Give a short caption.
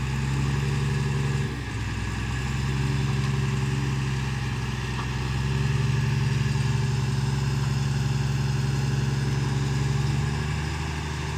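Tata tipper truck's diesel engine running steadily while the hydraulic hoist raises the loaded body to tip out wet soil. The engine note shifts in pitch and level a few times.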